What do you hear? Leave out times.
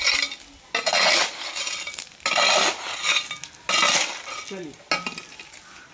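Steel hoe blade scraping and chopping through a heap of cement, sand and gravel on a concrete floor as concrete is mixed by hand.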